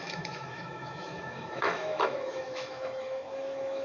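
A metal spoon clinks twice against a dish, a little under two seconds in and again just after, and a steady ringing tone follows.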